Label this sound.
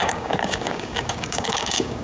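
power screwdriver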